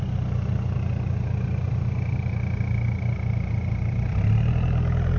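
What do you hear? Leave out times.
Toyota Hilux Surf's 2L-TE four-cylinder turbo diesel engine running at steady low revs while driving.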